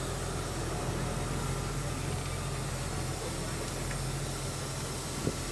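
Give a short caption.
Heavy truck's diesel engine running steadily, heard from inside the cab.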